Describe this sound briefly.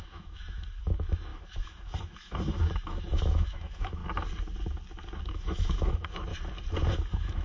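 Footsteps rustling and crunching through dry fallen leaves, with irregular low rumbling from movement and wind on a body-worn action camera, and scattered small clicks and knocks.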